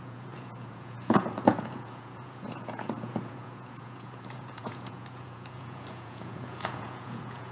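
A bunch of keys jangling and clicking as they are handled, in scattered rattles with two sharper knocks about a second in, over a steady low hum.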